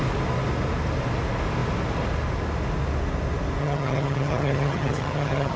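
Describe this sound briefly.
Steady rush of airflow around a glider in flight, heard from inside the closed cockpit, with a constant low rumble beneath it.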